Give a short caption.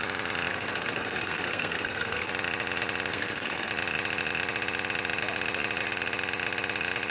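A Kyosho KE25 two-stroke glow (nitro) engine in an RC monster truck idling steadily with a rapid, even buzz. It is warmed up to about 80 °C and running on homemade fuel of methanol, castor and two-stroke oil, and acetone.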